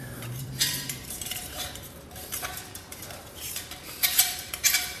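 Metal rod scraping and rattling inside a rusty steel diesel exhaust filter housing, knocking packed soot loose, in irregular strokes that grow louder near the end. The filter is stopped up with soot.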